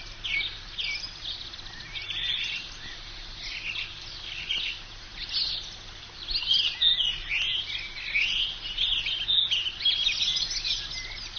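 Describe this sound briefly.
Birds chirping and singing, a dense chorus of short, high calls and trills that overlap without pause.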